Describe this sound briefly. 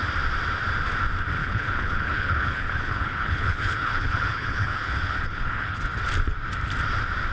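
Wind rushing over a body- or helmet-mounted camera's microphone, mixed with skis hissing through powder snow on a continuous downhill run.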